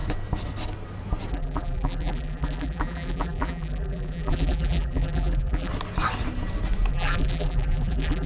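Pencil writing on paper: irregular short scratchy strokes and light taps.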